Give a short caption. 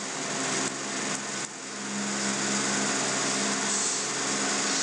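Loud steady hiss with a low hum, the noise floor of a computer microphone, its level dropping suddenly and creeping back up several times. Occasional clicks of keyboard and mouse as the form's button is renamed.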